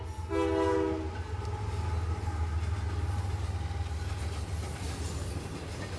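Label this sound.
freight train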